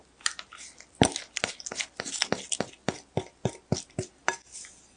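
Silicone spatula scraping thick cake batter out of a glass mixing bowl into a paper-lined cake tin: a quick run of short taps and clicks, about four a second, the loudest about a second in, stopping shortly before the end.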